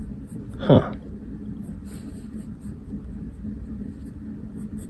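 Pencil sketching on a sketchbook page: faint, scattered scratchy strokes. A short vocal sound falling in pitch comes about a second in.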